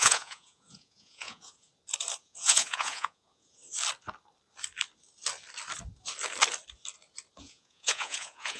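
Thin Bible pages being leafed through and turned, a run of short, irregular crisp rustles.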